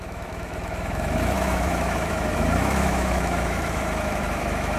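Ural sidecar motorcycle's air-cooled flat-twin engine idling with a few short blips of the throttle. It fades in over the first second or so.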